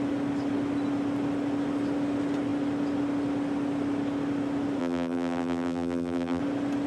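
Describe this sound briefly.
Steady mechanical hum from a parked vehicle: one held low-mid tone over an even hiss, unchanging throughout.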